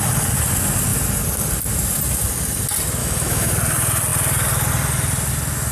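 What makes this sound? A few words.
vehicle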